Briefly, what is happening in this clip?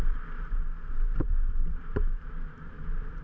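Specialized Enduro Comp 29 mountain bike riding fast down a dirt trail: wind buffeting the camera microphone, tyres rumbling over packed dirt, and sharp knocks and rattles from bumps, jumps and landings.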